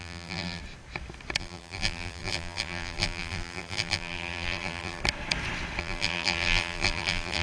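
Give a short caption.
Skis running over snow during a fast descent.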